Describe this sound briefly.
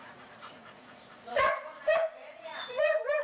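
Siberian husky puppies, about five weeks old, yipping and whimpering in short, high calls, about a dozen of them coming in small clusters.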